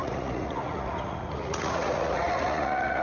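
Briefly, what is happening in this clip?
Players' voices talking and calling, with sharp racket-on-shuttlecock hits of a badminton rally.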